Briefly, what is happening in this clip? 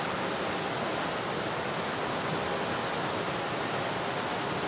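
Shallow mountain stream flowing over smooth bedrock slabs, a steady rushing of water.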